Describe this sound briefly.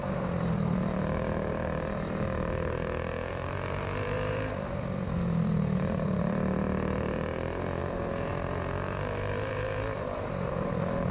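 Racing kart engine at full race speed, heard from onboard. Its pitch drops and climbs back several times as the kart goes through the turns.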